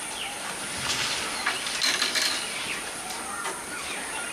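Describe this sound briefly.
Birds chirping and calling with many short whistled notes, and a few sharp clicks.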